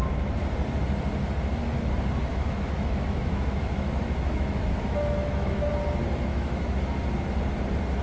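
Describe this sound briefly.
Steady rumble and rush of a Boeing 777-300ER's cabin noise, engines and airflow heard from inside the cabin, with no breaks or sudden sounds.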